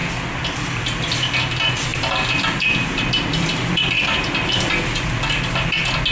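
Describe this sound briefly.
Wet squelching of a bread slice being pressed and turned by hand in thick gram-flour batter in a steel bowl, over irregular light crackling of hot cooking oil.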